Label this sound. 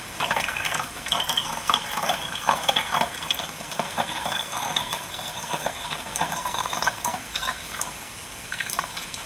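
water pouring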